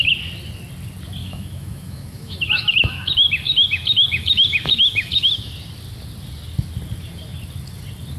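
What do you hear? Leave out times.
Birdsong.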